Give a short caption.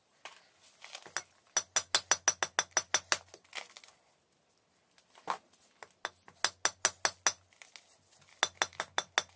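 Small metal-headed hammer tapping a large block of chalk, chipping off flakes.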